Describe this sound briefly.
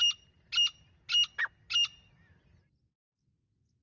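Grey francolins calling.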